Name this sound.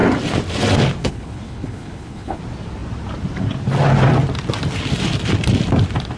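handling noise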